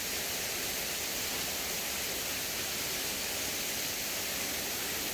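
A small waterfall cascading over boulders into a shallow rocky pool: a steady, unbroken rush of water.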